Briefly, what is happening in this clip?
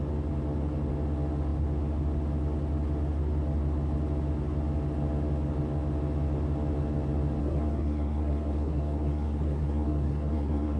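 Airboat engine and air propeller running steadily while the boat is underway, heard from on board: a loud, even drone that holds one pitch throughout.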